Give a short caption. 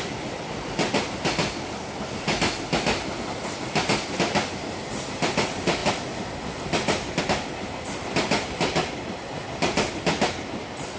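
Container flat wagons of a long freight train rolling past at speed: a steady rumble of steel wheels on rail, with a rhythmic clickety-clack as the wheelsets cross rail joints, the knocks coming in quick pairs over and over.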